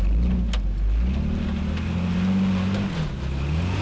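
Off-road Jeep's engine revving under load as it climbs over large tractor tires. The pitch rises about a second in, holds, dips briefly and picks up again near the end. Two sharp knocks come in the first second.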